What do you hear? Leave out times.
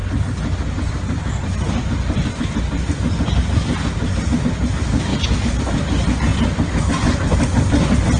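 Small narrow-gauge steam locomotive hauling open passenger cars, running toward and past the listener. The rumble of the train on the track grows steadily louder as it nears.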